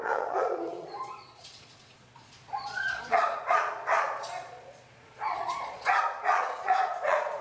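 Dogs in shelter kennels barking in runs of quick barks, several a second, with short pauses between the runs.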